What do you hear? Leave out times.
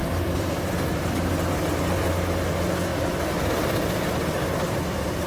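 Kubota DC-105X crawler combine harvester running steadily while cutting and threshing rice: a constant diesel engine drone with a steady humming tone on top.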